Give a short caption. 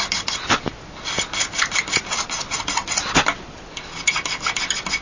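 A sharp utility knife blade scraping along a guitar body's binding in short, repeated strokes. This is a light final clean-up of the binding edge.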